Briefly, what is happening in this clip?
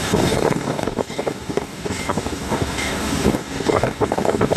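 Diesel locomotive's air horn sounding two long blasts, each a chord of several steady tones.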